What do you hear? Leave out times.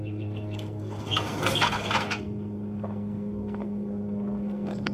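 Footsteps on gravel under a steady low hum.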